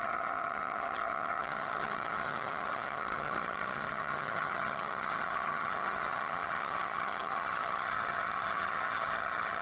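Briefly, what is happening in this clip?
Elliott Victoria horizontal milling machine running, its arbor-mounted disc cutter taking a roughing cut through an aluminium block over a steady machine whine.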